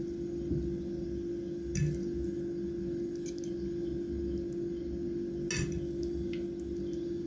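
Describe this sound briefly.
Metal forks tossing sauced mushrooms on a plate: scattered sharp clinks of the tines against the plate.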